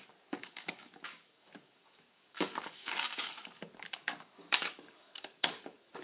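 Plastic Lego bricks clicking and snapping as they are pulled apart by hand and set down on a wooden table: an irregular scatter of sharp clicks, busiest about two and a half seconds in.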